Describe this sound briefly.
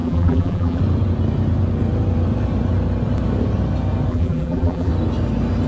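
Side-by-side UTV engines running under way, a steady low drone whose pitch rises and falls with the throttle.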